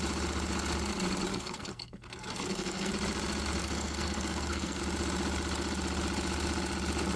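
Vintage Singer sewing machine stitching a seam through cotton flannel. It runs steadily with a rapid, even stitch rhythm, stops briefly about one and a half seconds in, then starts again.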